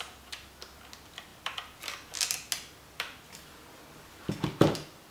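Light plastic clicks, taps and short scrapes of hands seating a replacement WWAN card in an open laptop, with a few louder knocks about three-quarters of the way through.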